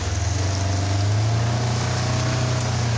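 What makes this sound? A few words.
buggy engine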